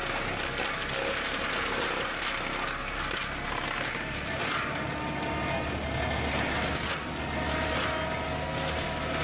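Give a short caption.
Cat 299D3 compact track loader running hard with its Fecon BlackHawk forestry mulcher head spinning, grinding brush and saplings into chips. A continuous heavy engine and drum drone, with a whine that drifts up and down in pitch and scattered sharp cracks of wood being struck.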